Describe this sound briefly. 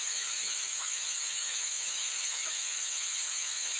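Small waterfall pouring down a rock face and splashing, a steady hiss of falling water.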